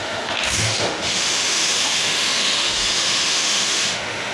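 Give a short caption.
Canister vacuum cleaner running over a wooden floor.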